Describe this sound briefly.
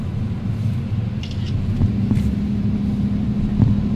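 Vehicle engine and tyre rumble heard from inside the cab while driving on beach sand: a steady low drone.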